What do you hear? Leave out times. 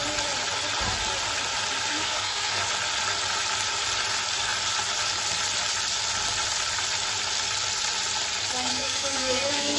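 Chopped garlic sizzling in hot oil in a metal pot, stirred with a metal slotted spoon.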